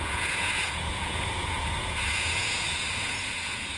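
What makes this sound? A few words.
wind noise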